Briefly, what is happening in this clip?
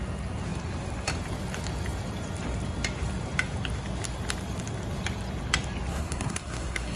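Butter and olive oil sizzling in a stainless steel pan on high heat as a steak is basted, with a metal spoon clinking against the pan again and again, over a steady low rumble.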